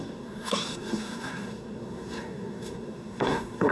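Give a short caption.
Kitchen knife chopping onion and green pepper on a wooden cutting board.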